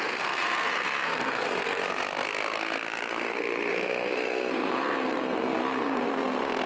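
Engines of several off-road buggies running at once, loud, their pitches rising and falling as they rev.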